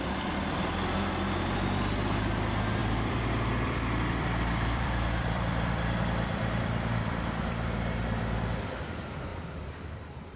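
Semi-trailer truck's diesel engine running as the tractor unit pulls its loaded curtainsider trailer slowly past at close range: a steady low drone that fades away near the end.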